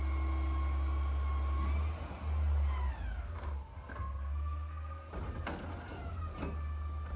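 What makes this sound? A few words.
garbage truck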